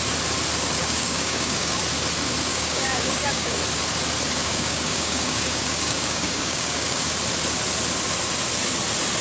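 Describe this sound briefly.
John Deere 4400 combine running steadily while unloading soybeans through its auger into a grain truck: a constant machine drone under a hiss of pouring grain.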